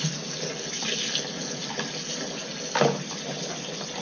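Water running from a garden hose into a plastic bucket of dried sugar beet pulp and soybean meal, soaking the lamb feed. A brief knock about two and a half seconds in.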